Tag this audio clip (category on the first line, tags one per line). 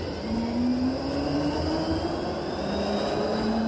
Sound effects > Vehicles
Tampere
tram
vehicle